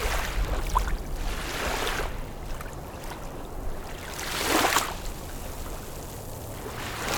Soundscapes > Nature
Soft Waves On A Sand Beach Slowly Getting Stronger
Recorded with Zoom H6 XY-Microphone. Location: Aegina / Greece; placed on the beach near the waves
field-recording, beach, water, waves, nature, sea, ocean, sand